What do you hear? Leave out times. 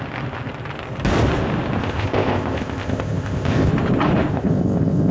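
Aerial fireworks shells bursting: a string of sharp bangs.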